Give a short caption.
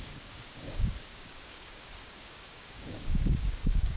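Typing on a computer keyboard.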